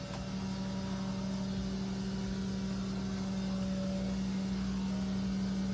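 Tow truck engine running steadily, a constant low hum with a rumble beneath it.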